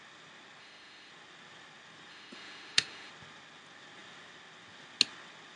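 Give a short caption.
Small rubber bands being stretched onto the pegs of plastic Rainbow Loom looms, giving about ten sharp snaps and clicks at irregular intervals over a faint hiss.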